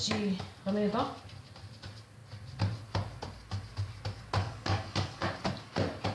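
Hands patting and pressing a sheet of stuffed bread dough flat on a baking tray: a run of quick soft slaps, several a second, starting about three seconds in.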